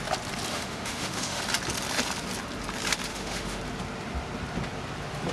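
Irregular plastic clicks and crackles as a black oval plastic air-conditioning vent fitting is handled and worked by hand, over a steady low hum.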